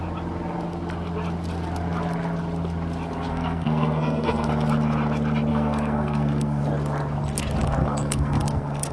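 A dog panting, over a steady low hum of sustained tones that shift to a new pitch about four seconds in.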